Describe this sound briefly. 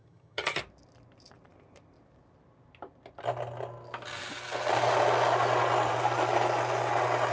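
Fellow Ode Gen 2 flat-burr coffee grinder grinding a single dose.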